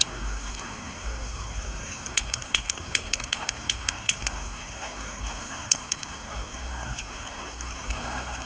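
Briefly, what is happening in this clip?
Disposable lighter being flicked to light a hand-rolled cigarette.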